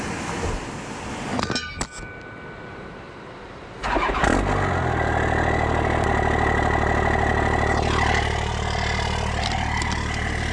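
Truck engine running steady and loud close to the microphone from about four seconds in. Before that there is a noisy stretch with a few knocks.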